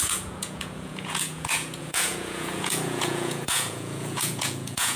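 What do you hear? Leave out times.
Plastic cocking toy pistol being worked by hand: a string of sharp plastic clicks and snaps, irregularly spaced, bunched in the first two thirds and thinning out after.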